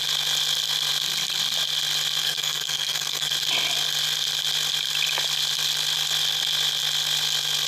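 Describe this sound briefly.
Underwater ambience picked up by a camera in its housing: a steady hiss with dense, irregular clicking and crackling over a low steady hum.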